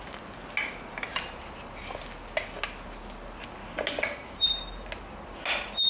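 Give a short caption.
A bit screwdriver and the metal parts of an old ship's compass being handled on a wooden board: scattered clicks, taps and knocks.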